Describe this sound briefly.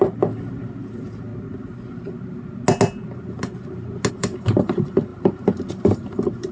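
Spatula scraping and knocking against a stainless steel mixing bowl while folding cake batter, in scattered clusters of sharp clicks over a steady low hum.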